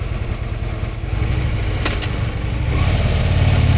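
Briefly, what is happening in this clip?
Harley-Davidson touring motorcycle's V-twin engine running at road speed, heard from the rider's seat.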